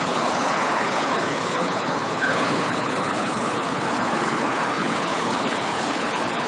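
Steady road traffic noise from cars and other vehicles driving along a busy city avenue, with one short, sharp high-pitched blip about two seconds in.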